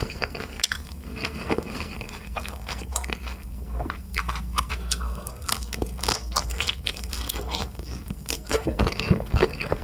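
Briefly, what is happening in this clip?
Close-miked chewing of soy-sauce marinated raw shrimp (ganjang saeujang) and rice.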